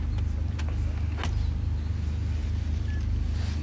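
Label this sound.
golf shot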